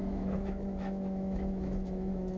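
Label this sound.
car engine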